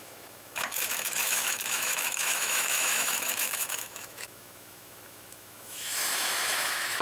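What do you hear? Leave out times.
White liquid fizzing in a small plastic cup.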